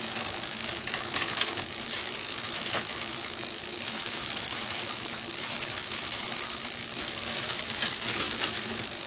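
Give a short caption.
Bicycle chain drive of a recumbent trike running as the cranks are pedalled: the chain rattles over the triple chainset and the short motor chain, with a steady high whir and now and then a sharp click.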